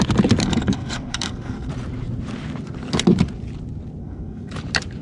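Handling noises on a plastic fishing kayak: a clatter of quick knocks and rattles in the first second, then one sharp knock about three seconds in and a lighter one near the end.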